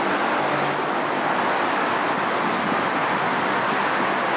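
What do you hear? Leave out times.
Steady traffic noise from a busy multi-lane road: a continuous wash of passing cars and engines.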